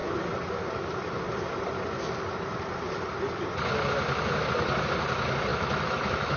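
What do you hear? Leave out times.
Fire engine's diesel engine idling steadily.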